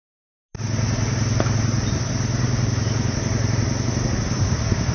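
Silence, then under a second in a steady outdoor background cuts in suddenly: a low, even drone like a running engine, under a steady high hiss.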